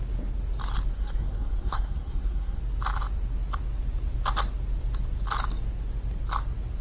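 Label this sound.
puzzle cube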